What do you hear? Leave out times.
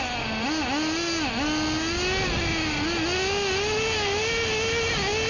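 RC car's nitro engine heard from onboard, revving up and dropping back again and again as the car accelerates down the straights and lifts off for the corners.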